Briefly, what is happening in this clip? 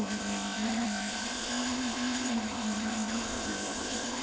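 Williams FW16's Renault V10 Formula One engine, heard through the car's on-board camera, running at high revs with small steps in pitch at the gear changes.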